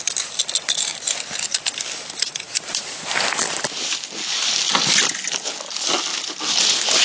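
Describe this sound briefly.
Rustling and crunching of dry grass and brush.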